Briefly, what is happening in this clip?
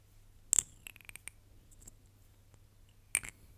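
Close-miked mouth sounds.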